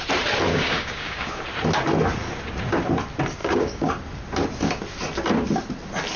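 A man tied to a chair struggling: the chair creaking, knocking and scraping on the floor in repeated irregular bursts, mixed with his grunts and strained cries.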